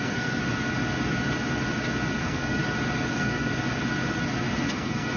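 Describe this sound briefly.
Steady whir of IMAX 70mm projection-booth machinery and ventilation fans, with two thin high tones held throughout.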